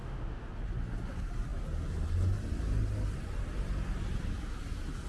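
Low rumble of a motor vehicle running nearby in street traffic, swelling to its loudest about two and a half seconds in.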